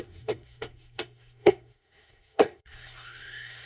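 A hammer tapping a rolled wire-mesh baffle into a dirt bike's steel exhaust pipe: six sharp knocks, irregularly spaced, the last two the loudest. Near the end a cordless drill starts to whir.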